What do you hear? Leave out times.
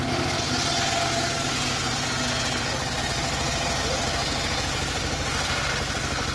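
Engine-driven mobile circular sawmill running steadily, its large blade ripping a weru (Albizia) log into boards. The engine drone is constant while the hissing sawing noise eases off a couple of times, briefly, as the log is drawn back and repositioned for the next pass.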